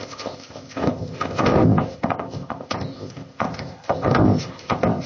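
A plastic syringe's rubber plunger seal grating in the barrel as the plunger is worked back and forth with the tip sealed by a thumb, drawing a vacuum that makes bubbles rise in the water inside. It comes as a series of rasping strokes, loudest about one and a half and four and a half seconds in.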